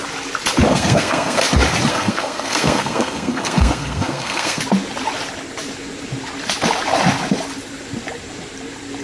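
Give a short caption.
Water splashing and sloshing in a shallow stream as people wade through it chasing fish, with irregular sharp slaps on the water surface.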